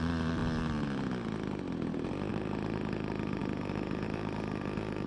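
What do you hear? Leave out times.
Radio-controlled T-28 Trojan model plane's small engine and propeller running, its pitch rising and falling several times as the throttle is opened and eased, growing gradually fainter as the plane taxis away.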